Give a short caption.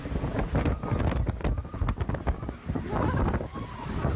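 Strong, gusty wind buffeting a phone's microphone in a storm, a loud uneven rumble with irregular thumps.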